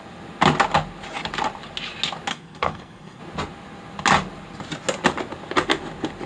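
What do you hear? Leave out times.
A hand rummaging through small items in a plastic storage tray: irregular light clicks and clatters.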